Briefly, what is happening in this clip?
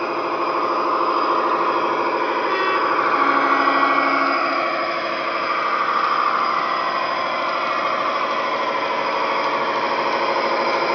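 Diesel engine sound from a LokSound DCC sound decoder in a model Class 41 Warship locomotive, played through its small onboard speaker as the model runs. The engine note drones steadily, its pitch sliding down and back up in places as the throttle changes.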